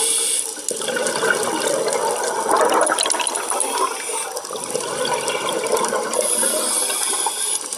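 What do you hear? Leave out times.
Underwater sound of a scuba diver breathing through a regulator.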